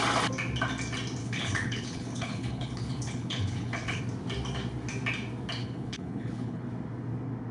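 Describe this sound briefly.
Hot oil sizzling and crackling from freshly deep-fried karaage chicken.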